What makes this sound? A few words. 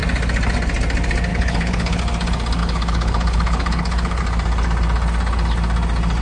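diesel engine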